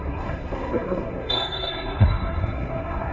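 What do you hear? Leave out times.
Basketballs bouncing on a hardwood court in a large arena: about half a dozen irregular thuds, with faint voices talking in the hall.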